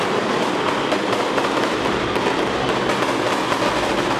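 A dense, unbroken crackle of firecrackers going off in rapid succession, steady in loudness throughout.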